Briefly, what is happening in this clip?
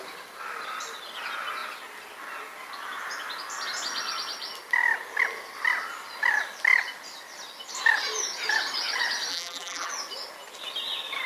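Spring birdsong from several small songbirds: high chirps and rapid trills repeating throughout.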